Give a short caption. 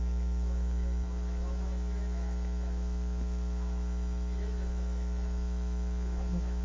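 Steady electrical mains hum from the recording chain, with faint, indistinct voices far from the microphone.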